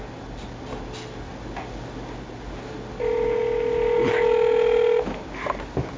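A cell phone's ringback tone, heard loud through the handset's speaker: one steady ring about two seconds long, starting a little over two and a half seconds in. A few faint clicks come before it.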